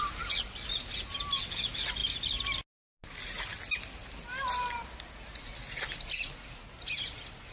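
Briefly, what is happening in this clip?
Wild birds chirping, faint.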